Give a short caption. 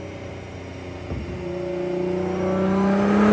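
Tuned Nissan GT-R R35's twin-turbo V6 running on a chassis dyno, revving up in a steady pull.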